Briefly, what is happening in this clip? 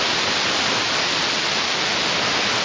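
Compressed-air blow gun hissing into the ports of a ship's diesel cylinder head, to test the intake and exhaust valves for leaks past their seats.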